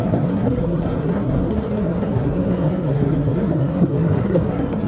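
Boat engine running steadily at idle, with a single sharp click about four seconds in.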